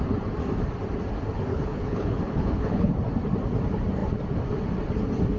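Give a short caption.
Indian Railways passenger train running at speed, heard from inside the coach: loud, steady wheel-on-rail running noise with a constant low hum.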